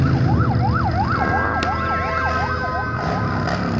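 A fast wailing siren rising and falling about three times a second, with a steady higher tone joining about one and a half seconds in. Underneath is the low rumble of motorcycle engines as the bikes ride past.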